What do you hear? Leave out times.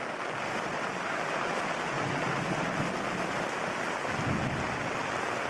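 Heavy rain pouring steadily onto the ground and tarps, a constant even hiss.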